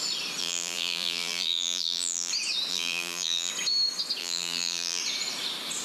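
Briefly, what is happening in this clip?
A dense chorus of many birds chirping and twittering without pause: overlapping high, short chirps and quick falling whistles.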